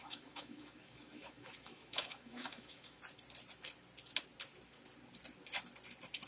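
Irregular sharp clicks and taps, several a second, of kittens' claws and paws on a hard floor and a cardboard box as they play.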